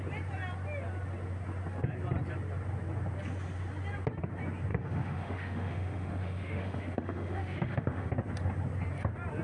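Fireworks display: a run of scattered bangs and crackles over a steady low hum, with people's voices talking throughout.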